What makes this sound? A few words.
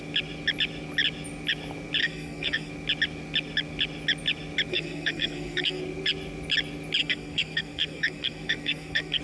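animal call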